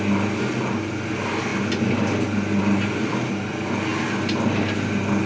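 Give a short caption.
Automatic cup screen-printing machine running: its electric motor and worm-gear reducer hum steadily while the screen and squeegee carriage shuttle along its rail, with a few faint clicks.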